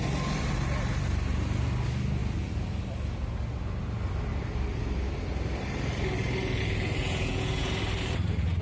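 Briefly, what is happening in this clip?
Outdoor roadside sound with vehicles: a continuous low engine and traffic rumble, with people talking in the background.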